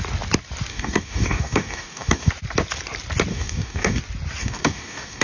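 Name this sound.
knife chopping wood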